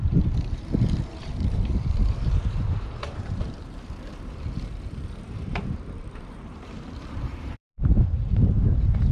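Wind buffeting a bike-mounted camera's microphone, mixed with bicycle tyres rolling on the concrete of a skate bowl. The noise is an uneven low rumble that cuts out for a moment about seven and a half seconds in, then comes back a little louder.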